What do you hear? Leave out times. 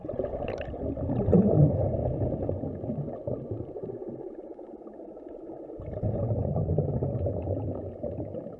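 Muffled water noise picked up by a camera held underwater.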